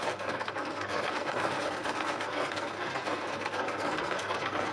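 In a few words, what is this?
sewing machine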